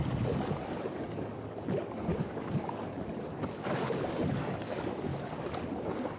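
Choppy, wind-driven waves splashing and slapping against a sea kayak's bow, with wind buffeting the microphone. The sound cuts off abruptly near the end.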